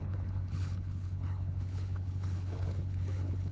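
Steady low machine hum, with one sharp click just after the start.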